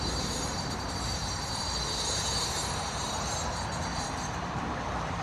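Steady mechanical noise with a high, thin whine over it that fades out about four seconds in.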